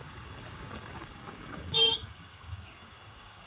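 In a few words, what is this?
vehicle horn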